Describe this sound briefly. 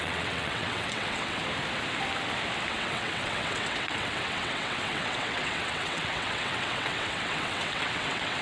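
Steady rain falling on leafy hedges and a wet path: an even hiss with scattered sharper drop ticks.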